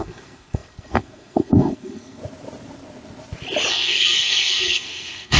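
A few sharp clicks, then a person breathing out heavily: a long hissing breath, then a loud exasperated sigh blown into the microphone near the end.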